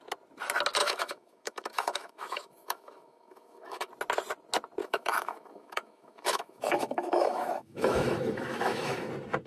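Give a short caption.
Tool and handling noises: scattered clicks.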